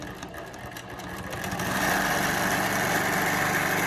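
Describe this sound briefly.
Innova 26 longarm quilting machine stitching under robotic (Mach 3) control, a steady needle-drive hum and rattle.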